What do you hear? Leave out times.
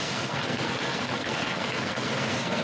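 Restaurant wok station: a lit wok burner running steadily while food deep-fries in a wok of oil.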